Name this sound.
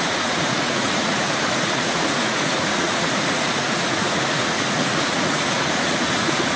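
stream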